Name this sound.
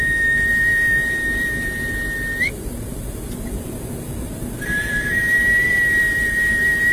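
whistle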